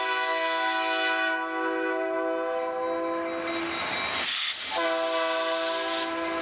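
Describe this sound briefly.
The lead SD40T-2 locomotive's air horn, a chord of several tones, sounds the grade-crossing signal: two long blasts, a short one.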